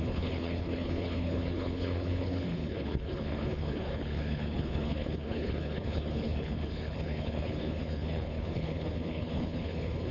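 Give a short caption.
Triumph parallel-twin motorcycle engine running at road speed under a rider-mounted camera, with steady wind rush over the microphone.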